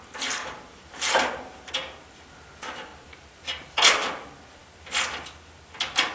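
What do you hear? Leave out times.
Socket ratchet wrench clicking as bolts are tightened.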